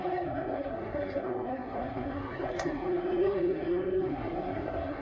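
Air-raid siren wailing, its pitch slowly falling and rising over a steady lower tone, with a single sharp click about three seconds in.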